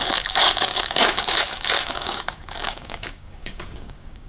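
Foil wrapper of a hockey card pack crinkling as it is torn open by hand. A little over three seconds in it fades to faint ticks and slides as the cards are handled.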